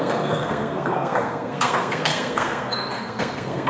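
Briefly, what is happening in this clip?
Table tennis balls striking paddles and tables, many short ticks from several matches in play at once, over a steady murmur of voices in a large hall.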